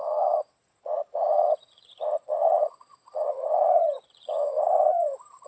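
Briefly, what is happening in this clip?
Spotted dove cooing.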